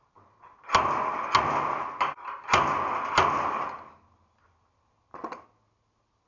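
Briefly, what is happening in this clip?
Welder stitch-welding a butt joint in sheet steel, probably a bonnet patch panel.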